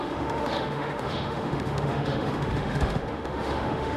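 Small plastic wheels of a child's rolling suitcase running steadily over rough concrete pavement.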